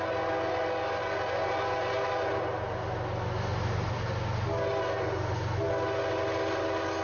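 Diesel freight locomotive's air horn sounding a held chord of several tones as the train approaches, with the engine rumbling underneath. The horn breaks off for about a second near four and a half seconds in, then sounds again.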